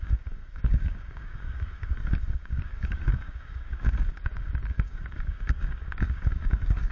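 Heavy rumbling wind buffeting the microphone, mixed with a steady hum and many short knocks and clatters.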